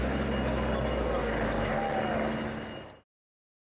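Street noise of background voices over a low, steady vehicle-engine rumble, with a thin steady high tone; it all cuts off suddenly about three seconds in.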